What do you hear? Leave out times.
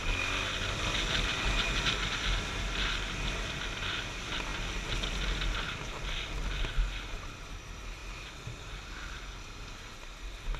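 Honda XR250 Tornado's single-cylinder four-stroke engine running as the dirt bike rides over a rough, rocky track, with wind buffeting the microphone.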